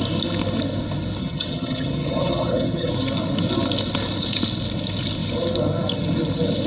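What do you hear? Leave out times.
Water running from a handheld sink sprayer onto a head of hair and splashing into a shampoo basin, with fingers rubbing the wet scalp.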